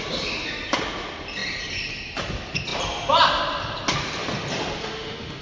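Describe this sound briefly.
Badminton rally in a large echoing hall.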